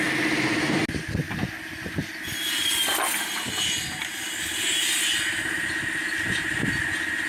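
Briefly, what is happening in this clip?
Automatic circular cross-cut saw running steadily and cutting sawmill slab offcuts into firewood lengths.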